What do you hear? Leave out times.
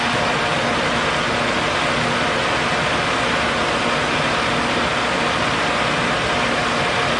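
Shopsmith Mark V 520's motor running its sanding disc at a reduced speed of about 1,300 rpm, a loud, steady hum with the rush of a southern yellow pine round being sanded round against the disc.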